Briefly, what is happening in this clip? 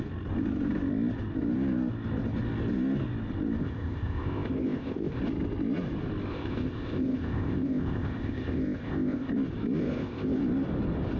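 KTM 250 dirt bike engine revving up and down continuously as the throttle is opened and closed.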